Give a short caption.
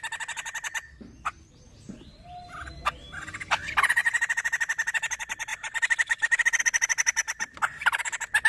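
White-crested laughingthrush (poksay jambul) calling.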